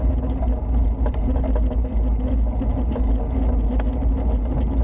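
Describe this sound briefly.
A vehicle driving steadily along wet streets in the rain: a continuous low rumble with a steady hum over it, unbroken throughout.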